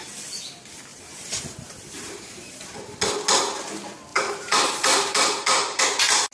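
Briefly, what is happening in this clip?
Hand tools knocking and clinking irregularly during plastering work.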